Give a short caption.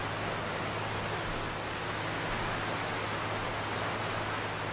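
Steady rushing noise of wind and small waves washing onto a sandy Lake Michigan shore.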